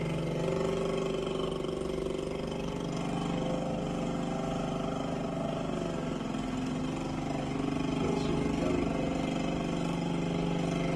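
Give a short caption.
Small ATV engines, a three-wheeler and a child's mini quad bike, running steadily, the engine note shifting a couple of times, heard through a TV speaker.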